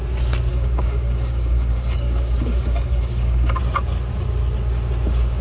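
Wooden hive frames and a metal hive tool clicking and scraping against a wooden hive body as the frames are worked, with a sharper knock a little after three and a half seconds in, over a steady low rumble.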